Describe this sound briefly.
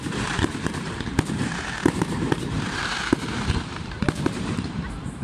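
Fireworks display.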